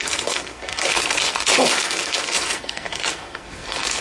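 Thin plastic resealable bag crinkling in short, irregular crackles as it is opened and handled.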